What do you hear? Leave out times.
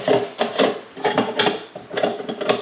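Brass screw-on bezel of a marine chronometer being unscrewed by hand.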